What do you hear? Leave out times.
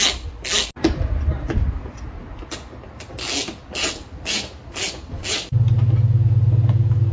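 Ratchet wrench tightening the mounting nuts and bolts of a car's rear bumper side splitter.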